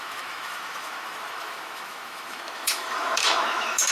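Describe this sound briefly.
Metal clicks and clacks of hand tools working the valve-cover bolts on a Predator 212 engine.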